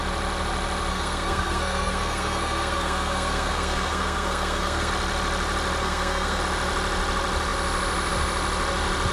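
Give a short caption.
Cabin noise of a Nissan X-Trail e-Power at highway speed, a steady low road and tyre rumble.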